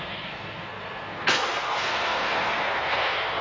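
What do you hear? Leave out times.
Artillery howitzers firing.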